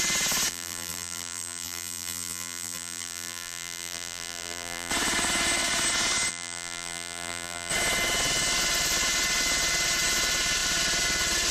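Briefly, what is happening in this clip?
Ultrasport 496 light helicopter running on the ground: engine and turning main rotor, steady throughout.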